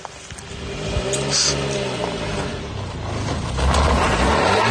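An off-road SUV's engine revs as it pulls away up a steep dirt slope. It grows louder, then near the end the revs climb sharply while the tyres spin and scrabble on the loose ground.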